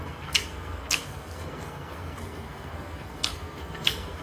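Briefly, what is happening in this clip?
Close-up eating sounds.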